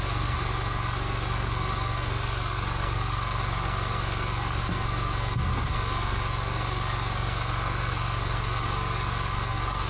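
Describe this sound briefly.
A 4,000 PSI pressure washer blasting water through a zero-degree tip onto a deer hide: a loud spray hiss over the running engine.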